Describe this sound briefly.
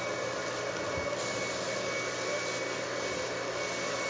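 Carpet extraction wand and its machine's vacuum running steadily as the wand is drawn over the carpet, a constant suction drone with a thin high whistle.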